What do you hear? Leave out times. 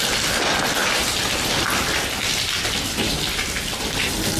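Steady rain, with a few short, sharp sounds over it.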